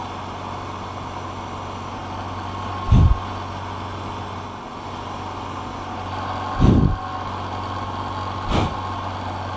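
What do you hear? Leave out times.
Vertical milling machine running.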